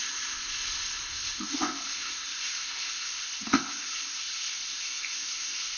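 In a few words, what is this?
food processor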